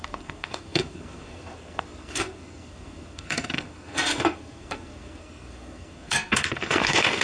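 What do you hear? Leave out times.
Close-up kitchen handling sounds.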